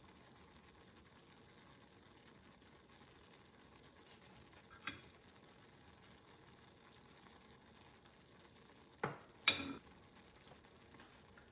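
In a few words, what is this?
chopsticks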